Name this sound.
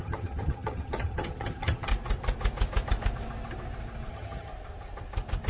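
tractor engine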